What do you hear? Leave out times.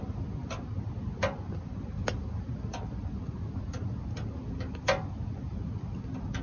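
Firewood crackling and popping as it burns in a small Soomloom MECA steel wood stove: irregular sharp pops over a soft low rumble.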